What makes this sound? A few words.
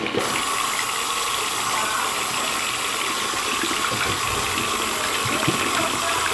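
water tap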